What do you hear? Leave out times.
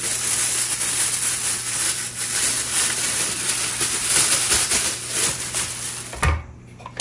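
Pump-action salad spinner spinning washed lettuce dry.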